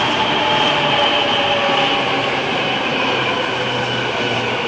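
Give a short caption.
Tobu Railway stainless commuter train running past, growing louder as it approaches, with a motor whine that slides slowly down in pitch over the wheel and rail noise.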